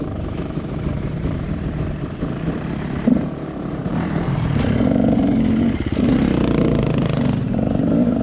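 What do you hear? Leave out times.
Rieju MR 300 Pro two-stroke enduro motorcycle engine under way, revving up and dropping back again and again as the throttle is worked over rough dirt trail, with scattered knocks and clatter from the bumps.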